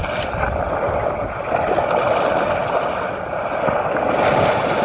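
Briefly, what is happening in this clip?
Sea waves washing and splashing against a rocky shore, with wind on the microphone, a steady rushing that swells and eases.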